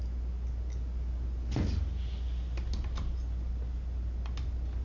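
Small clicks of a screwdriver and screws against a 3D-printed plastic clock frame: one sharp click about two seconds in, then a few faint ticks, over a steady low hum.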